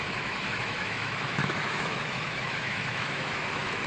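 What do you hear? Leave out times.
Model railway trains running on the layout: a steady rolling noise of wheels on track.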